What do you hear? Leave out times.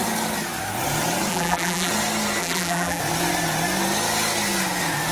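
High-horsepower truck engines revving hard under load in a tug of war.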